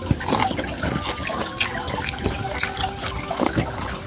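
People eating: faint wet chewing and smacking, with a few sharp light clicks.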